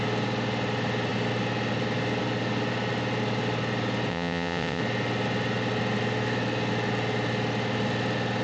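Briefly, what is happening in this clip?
Tractor diesel engine running steadily while pulling a tillage implement through soil.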